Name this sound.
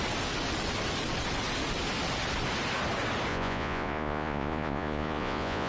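wind noise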